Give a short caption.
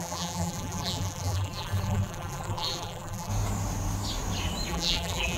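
Outdoor ambience.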